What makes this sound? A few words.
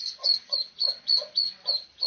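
duckling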